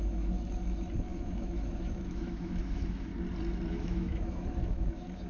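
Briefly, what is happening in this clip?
Street ambience.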